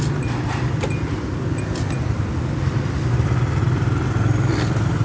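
Honda Future 125's single-cylinder four-stroke engine running steadily while the bike is ridden slowly, heard from the handlebars on a freshly remapped ECU, with a few light clicks and rattles.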